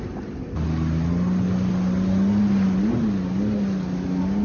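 Jet ski engine running at speed over a rush of water and wind. Its drone comes in louder about half a second in, climbs slowly in pitch, and briefly revs up and back about two and a half seconds in.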